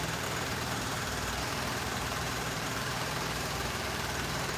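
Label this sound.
hydraulic breaker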